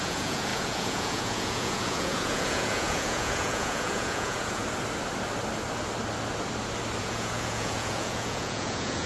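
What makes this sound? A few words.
waterfall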